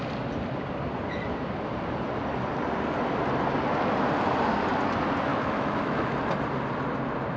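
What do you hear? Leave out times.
City street traffic noise.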